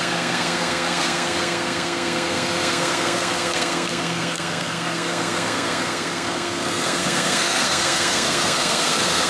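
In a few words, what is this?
car engine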